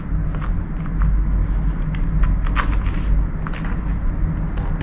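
A large sail needle is pulled through the sailcloth with pliers, making scattered light clicks and rustles as the waxed twine is drawn after it. Under them runs a steady low hum.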